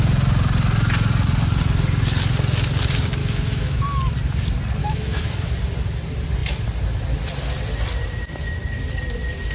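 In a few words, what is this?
insect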